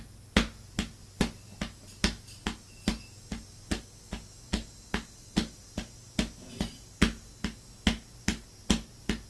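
Soft hand pats on the chest keeping a steady duple beat, about two and a half pats a second.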